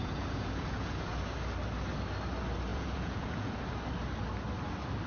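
Steady low rumble of city road traffic, with the even hiss of tyres on rain-wet roads.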